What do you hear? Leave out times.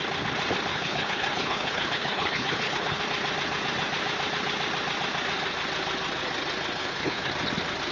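A tractor's diesel engine running steadily close by.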